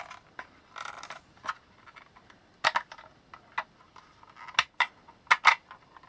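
Hard plastic parts of a vintage G.I. Joe toy vehicle clicking and knocking as they are handled and pressed together: scattered sharp clicks, loudest about two and a half, four and a half and five and a half seconds in.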